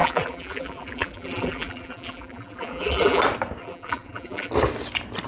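People eating close to the microphone: chewing, light clicks of metal chopsticks against dishes, and a longer slurp of noodles about three seconds in.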